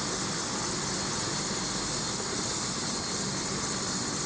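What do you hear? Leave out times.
Bell 407 helicopter's turboshaft engine and main rotor running steadily on the ground, a steady high turbine whine over an even rumble.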